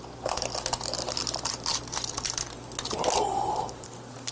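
Steamed king crab shell being broken and pulled apart by hand: a scattered series of small cracks, snaps and tearing sounds.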